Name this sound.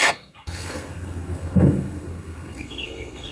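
servo motor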